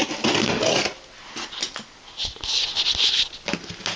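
A utility knife cutting open a cardboard package: a few clicks, then scratchy scraping and rustling as the blade works through the tape and box.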